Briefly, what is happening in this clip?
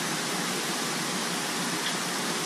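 Steady, even background hiss of outdoor ambience.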